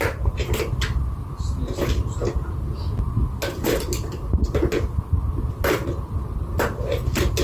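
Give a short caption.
A kitten batting the balls in a three-tier plastic ball-track cat toy: irregular sharp clicks and knocks as the balls and paws strike the plastic, over a steady low hum.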